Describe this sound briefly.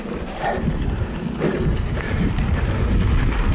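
Wind rushing over the camera microphone as a mountain bike rolls fast down a gravel trail, with scattered knocks and rattles from the tyres and bike.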